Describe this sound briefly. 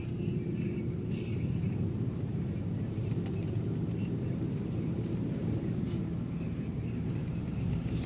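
Truck engine running steadily with road noise while driving, heard from inside the cab.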